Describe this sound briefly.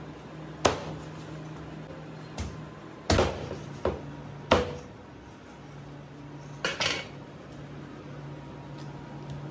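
Heavy cleaver chopping through a large whole fish into steaks, each blow a sharp knock against the cutting board.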